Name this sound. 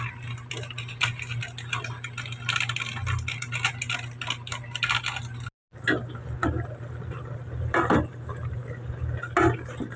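cooking pot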